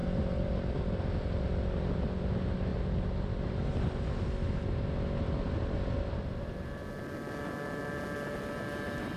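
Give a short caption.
Yamaha YZF-R3's parallel-twin engine running steadily at cruising speed, with heavy wind rush on the microphone.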